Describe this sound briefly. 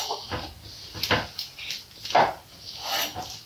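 A kitten chewing lettuce leaves inside a plastic salad bag, with the bag crinkling.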